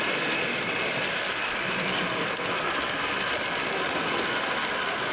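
Rivarossi model Southern Pacific cab-forward steam locomotive running along the track: a steady whir of its motor and gears with fine rapid clicking from the wheels and mechanism, and one sharper click about two seconds in.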